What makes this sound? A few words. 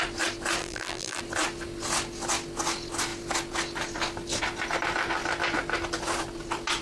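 knife chopping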